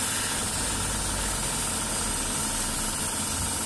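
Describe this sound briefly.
Cheap 0.3 mm pistol-grip airbrush, a knock-off of the Iwata Revolution, hissing steadily as compressed air and paint spray from its nozzle with the trigger held down.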